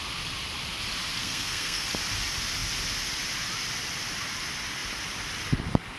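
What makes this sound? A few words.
ambient noise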